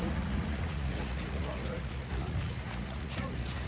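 A boat's engine running with a steady low hum that shifts lower about a second in, with wind on the microphone.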